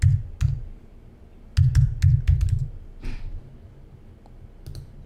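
Typing on a computer keyboard: a short run of keystrokes at the start and another about one and a half seconds in.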